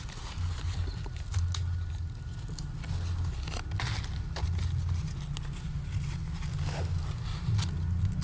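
A black plastic polybag of soil holding a teak seedling is handled, giving light crinkling and scraping with a few sharp clicks, loudest about four seconds in, over a steady low rumble.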